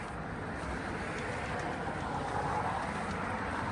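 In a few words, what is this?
road traffic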